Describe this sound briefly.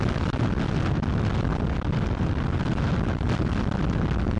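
Wind rushing and buffeting hard over the microphone of a dirt bike riding at speed, mixed with the bike's engine noise, steady and without a break.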